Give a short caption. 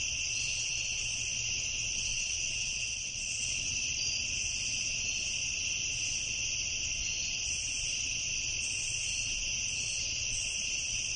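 Crickets and other insects trilling together in a steady night chorus: a continuous high-pitched shrilling in several layers.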